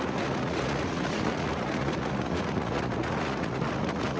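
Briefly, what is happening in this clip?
Train running across a steel truss railway bridge: a loud, steady rumbling of the wheels on the rails and bridge, with wind buffeting the microphone.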